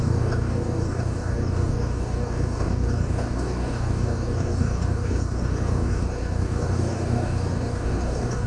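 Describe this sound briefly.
Hürlimann XA 606 tractor engine running steadily while it pulls a Pöttinger Hit 54N rotary tedder turning hay, a low rumble with the tedder's working noise. The sound changes abruptly several times.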